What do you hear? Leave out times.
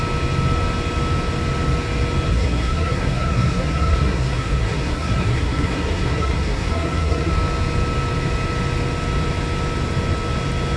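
Steady drone of running machinery: a low rumble with several constant hum tones over an even hiss, unchanging throughout.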